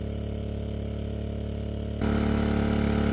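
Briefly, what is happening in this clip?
Small engine-driven water pump running steadily at a constant speed, pumping water out of a stream pool through a hose.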